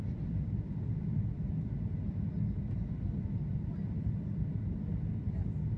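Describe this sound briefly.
Steady cabin noise of a Boeing 737-700 on final approach, heard from a window seat: the even, deep rush of its CFM56 turbofan engines and airflow over the wing with flaps extended.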